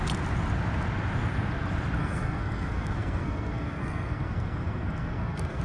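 Steady low rumble and hiss of wind buffeting the camera microphone, with a faint tick about half a second in and two more near the end.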